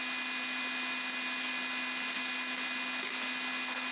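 Steady electrical hum, with a couple of faint ticks of trading cards being handled about three seconds in.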